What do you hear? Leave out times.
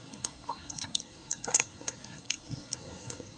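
A puppy licking and chewing, making faint scattered wet clicks and smacks.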